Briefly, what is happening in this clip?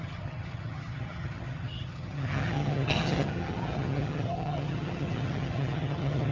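Congested city street traffic.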